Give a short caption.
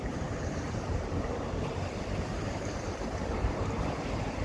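Wind buffeting the microphone over a steady outdoor hiss.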